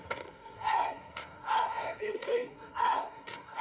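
Cheerleading squad shouting a cheer in unison, several of the called syllables falling in pitch, with sharp hand claps about once a second.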